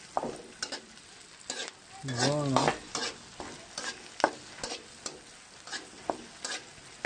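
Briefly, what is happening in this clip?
Garlic, red onion and green chili frying in hot oil in a wok.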